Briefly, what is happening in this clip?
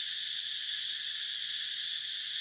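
Steady insect chorus: a continuous high-pitched drone that holds level without pauses.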